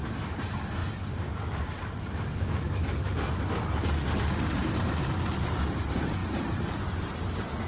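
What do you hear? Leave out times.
Freight train's coal cars rolling past close by: a steady, loud rumble of steel wheels on rail, with clicks and clacks as the wheels cross the rail joints.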